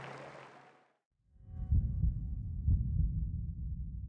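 The big band's final brass chord dies away in the hall's reverberation, then the sound cuts out. After a short silence a low rumble starts, with two pairs of low thumps about a second apart.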